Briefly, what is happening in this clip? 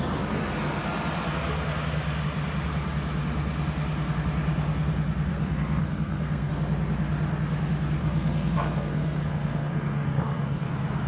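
Diesel locomotive engine running with a steady low drone as it pulls a train of covered hopper cars slowly past, with occasional sharp wheel clicks on the rails.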